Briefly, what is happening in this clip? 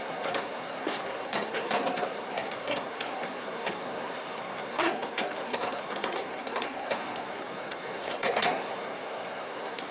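Scattered clicks and light metallic knocks from a screwdriver working the screws of a furnace's sheet-metal front panel and the panel being handled.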